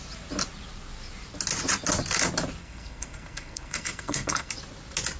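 Cat's claws scratching and catching on a mesh insect screen: irregular runs of quick light clicks and scrapes, thickest about one and a half to two and a half seconds in and again around three and a half to four and a half seconds in.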